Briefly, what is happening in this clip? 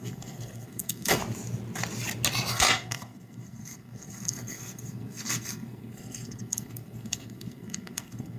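Clear sticky tape pulled off a desk dispenser roll and torn on its teeth, a handful of sharp rips scattered through, with paper rustling and handling between them as the tape is pressed along paper edges.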